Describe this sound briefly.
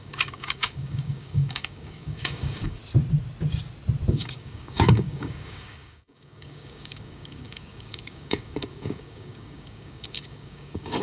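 LEGO Technic beams and pins clicking and rattling as they are handled and fitted together: irregular sharp plastic clicks, some single and some in quick clusters, over a faint steady low hum.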